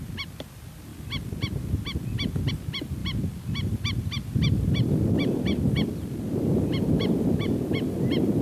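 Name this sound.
bird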